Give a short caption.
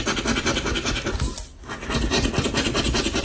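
A round plastic scratcher rubbing the coating off a scratch-off lottery ticket in rapid back-and-forth strokes.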